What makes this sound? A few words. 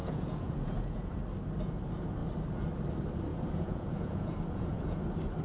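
car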